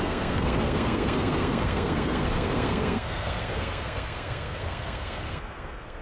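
Waterfall rushing: a steady, dense roar of falling water. It drops suddenly in level about three seconds in and is duller and quieter still from about five seconds in.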